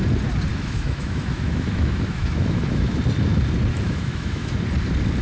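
Wind buffeting the microphone: a loud, irregular low rumble that covers everything else.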